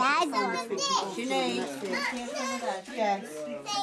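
Indistinct overlapping chatter, with children's voices among it.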